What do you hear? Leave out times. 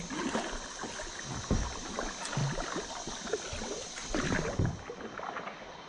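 Paddling a TCamp SF-3001 kayak on a small stream.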